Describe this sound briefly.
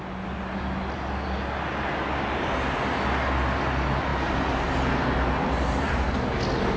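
Outdoor town-street ambience: a steady rush of traffic noise over a low hum, growing slightly louder.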